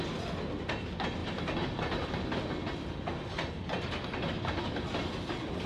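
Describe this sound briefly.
Open-top hopper cars of a freight train rolling past at a steady speed, their wheels clicking and clattering on the rails in a continuous clickety-clack.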